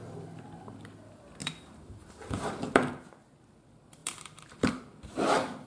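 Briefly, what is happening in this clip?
Green insulated earth wire being handled and cut: rustling and crinkling of the wire.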